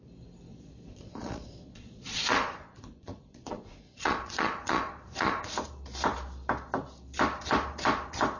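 Chef's knife slicing a red onion on a bamboo cutting board. One cut lands about two seconds in, then a steady run of knife strokes follows at about three a second, each a sharp knock of the blade on the board.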